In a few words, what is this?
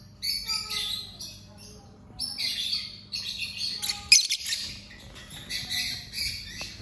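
lovebird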